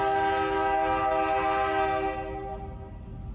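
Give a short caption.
Diesel locomotive air horn blowing four long, multi-note blasts for a grade crossing.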